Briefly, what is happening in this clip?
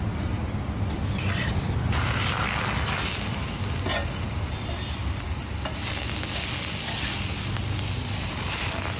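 Food sizzling on a hot tawa griddle, with scraping and stirring strokes, over a steady low rumble of street traffic.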